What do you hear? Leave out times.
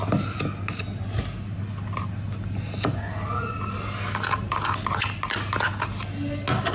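Plastic spatula scraping cream out of a plastic jar and knocking against a plastic bowl.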